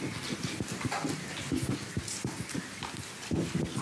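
Irregular soft knocks and thumps, a few per second, from footsteps and a handheld microphone being handled as it is passed to an audience member.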